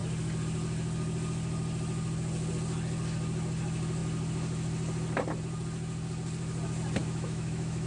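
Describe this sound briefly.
A fishing boat's engine running steadily, a loud, even low drone.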